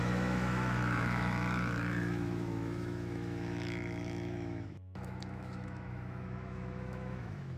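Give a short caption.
Quad ATV engine revving up and holding high revs under load on a steep dirt climb, easing off and revving up again a couple of times.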